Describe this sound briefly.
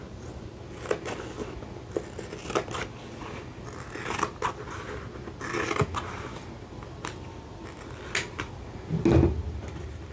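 Scissors snipping through a sheet of faux leather, a handful of separate cuts with rustling of the material between them.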